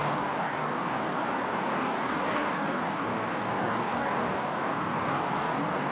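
Steady street traffic noise, an even rumble with no distinct knocks.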